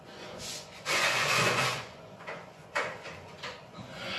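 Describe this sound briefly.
A blue plastic bucket, holding cold water, being handled and lifted.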